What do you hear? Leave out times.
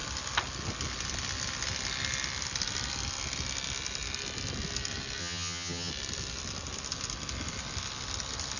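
Wood planing machine running under load, its cutterhead shaving a plank as the board feeds through, a steady dense cutting noise with chips thrown out.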